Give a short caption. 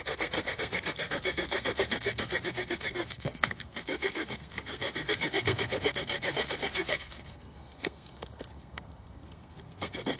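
Small folding pocket-knife saw blade cutting a thin wooden slat in quick, rapid back-and-forth strokes.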